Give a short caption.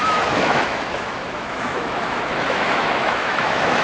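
Mediterranean surf breaking and washing up on a sand beach.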